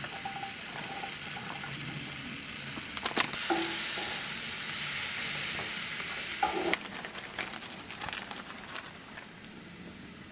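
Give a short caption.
Food sizzling in a pan and being stirred with a utensil.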